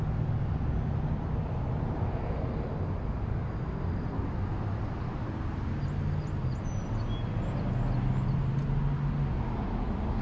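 Steady low rumble of road-vehicle noise, with one short click about ten seconds in.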